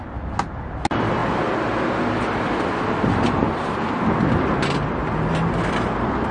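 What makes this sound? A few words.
chopsticks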